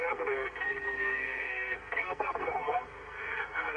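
A voice coming through an AM CB radio, thin and narrow-band, too garbled for words to be made out. It includes one steadily held sound between about one and two seconds in.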